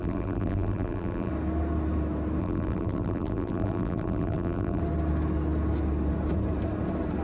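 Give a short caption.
Bobcat E50 mini excavator's diesel engine running steadily under hydraulic load, heard from inside the cab, with a steady drone. Occasional clicks and knocks sound over it.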